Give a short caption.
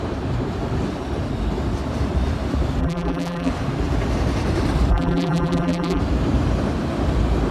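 Freight train of auto rack cars rolling past at close range: a steady noise of steel wheels on the rails.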